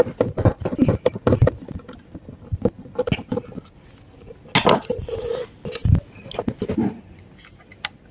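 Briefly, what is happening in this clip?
Hand screwdriver turning small screws out of the plastic housing of a Secureye glass door lock. The screws and housing give irregular clicks, scrapes and light knocks, a few of them louder.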